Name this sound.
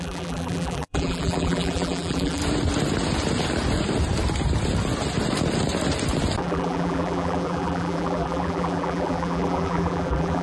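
rain and floodwater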